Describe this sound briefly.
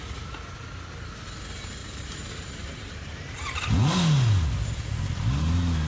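Motorcycle engines revving, the pitch swooping up and down again and again.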